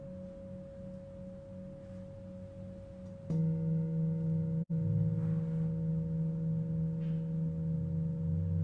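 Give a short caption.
Tibetan singing bowls ringing in several sustained tones, the low hum pulsing with beats and slowly fading.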